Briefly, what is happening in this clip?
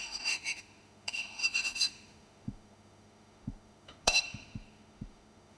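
Food being plated: a metal serving utensil clinking and scraping against a metal pan and a ceramic plate in a scatter of sharp clinks, some ringing briefly.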